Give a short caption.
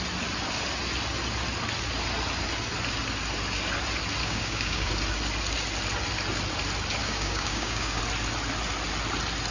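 Steady rain falling on the surface of a shallow courtyard pool and on surrounding trees.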